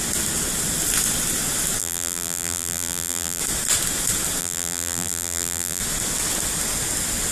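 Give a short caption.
Small steaks and corn sizzling over glowing charcoal on a miniature grill: a faint steady hiss with scattered sharp pops and crackles.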